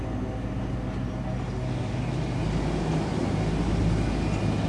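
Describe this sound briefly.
Steady engine drone on an airport apron.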